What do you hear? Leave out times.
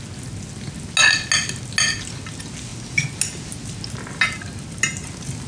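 Sparse clinks and clicks of cutlery and tableware at a dinner table.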